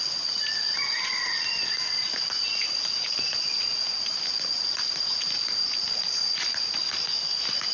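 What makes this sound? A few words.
footsteps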